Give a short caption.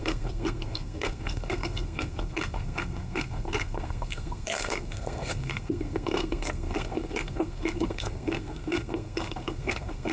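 Ruby chocolate-coated ice cream bars being eaten, close-miked: the frozen chocolate shell crackles and crunches between the teeth, with soft chewing of the ice cream.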